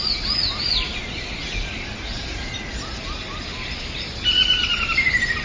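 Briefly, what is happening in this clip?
Birdsong over steady background noise.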